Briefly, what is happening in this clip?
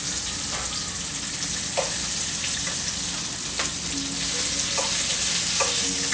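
Bacon strips sizzling in a frying pan, a steady hiss, with a few sharp clicks of a fork against the pan as the strips are turned.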